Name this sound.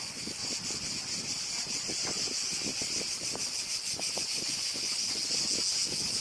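insects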